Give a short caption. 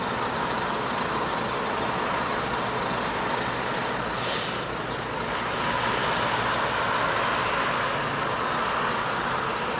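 McDonnell Douglas MD-82 airliner's two rear-mounted Pratt & Whitney JT8D turbofans running at takeoff thrust during the takeoff roll: a steady jet roar with a whine, heard across the airfield.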